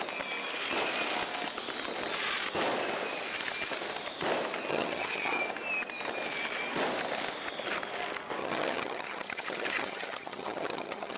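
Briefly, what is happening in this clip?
Fireworks going off all around: a continuous string of firecracker and rocket bangs and crackling.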